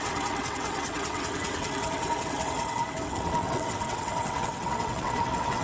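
Engine of a brass-era veteran car running with a fast, even mechanical clatter as the car pulls past and away.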